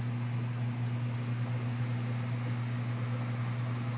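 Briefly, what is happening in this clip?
A steady low electrical hum with a weaker overtone and a faint hiss behind it, unchanging throughout: the background noise of the recording.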